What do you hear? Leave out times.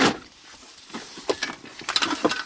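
Rummaging through plastic organizer cases and tools in a storage drawer.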